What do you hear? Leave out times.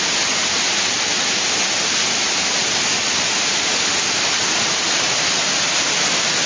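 Steady rush of a tiered waterfall, water cascading over many stepped limestone terraces.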